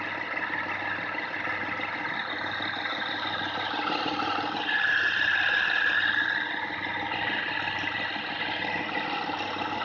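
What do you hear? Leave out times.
Wood lathe running while a hand-held turning chisel cuts a spinning wooden cylinder: a steady mechanical drone mixed with the rasp of the tool on the wood.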